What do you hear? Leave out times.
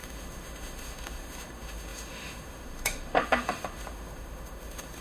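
Boiled taro being peeled by gloved hands over a plastic colander in a steel bowl: faint soft handling of the wet skins.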